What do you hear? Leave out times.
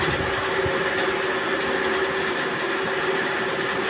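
A Nili buffalo being hand-milked: milk squirting in streams into a steel pot, a steady hissing patter with a few steady ringing tones.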